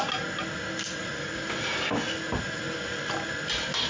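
Carrot slices dropped by hand into a non-stick frying pan of oil, making a few separate light knocks against the pan.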